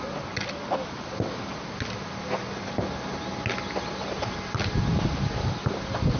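A football being juggled and kicked: a series of sharp, separate thumps of foot and knee on the ball, roughly one a second. Near the end a low, uneven rumbling noise builds up.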